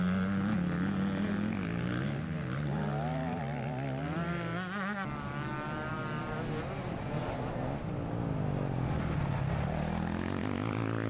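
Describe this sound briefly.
Motocross motorcycle engines revving up and down, with the pitch rising and falling again and again as several bikes accelerate and shift. The sound breaks off abruptly a few times.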